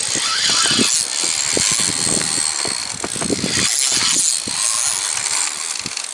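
Spinning reel being cranked, its gears and rotor whirring with a run of small clicks, winding line in against a hooked fish.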